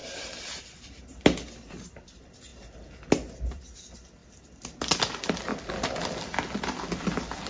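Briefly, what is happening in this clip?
Reformed gym chalk being crumbled and crushed by hand: dry, powdery crunching with many sharp snaps as the chalk lumps and blocks break apart.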